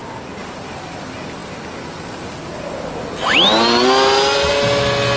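Electric motor and propeller of a low-passing RC glider throttling up: after a quiet start, a quick rising whine about three seconds in that settles into a steady, loud whine.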